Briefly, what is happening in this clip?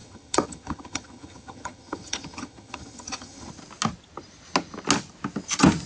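Scattered small plastic clicks and taps as push-pin clips are handled and pressed into the carbon fiber rear diffuser.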